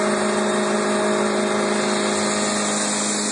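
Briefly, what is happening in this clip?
CNC wood lathe running steadily as it turns a baseball bat: a constant machine hum under a dense hiss of wood being cut.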